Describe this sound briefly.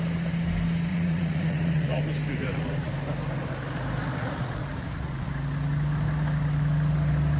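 Off-road vehicle engines running at low revs while crawling through mud and ruts.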